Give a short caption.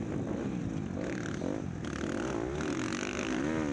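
An engine running throughout, its pitch wavering up and down.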